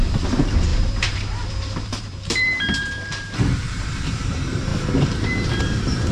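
Commuter train car standing at a station platform: its steady low hum cuts off about three and a half seconds in, a few short chime tones sound just before, and the sliding doors open.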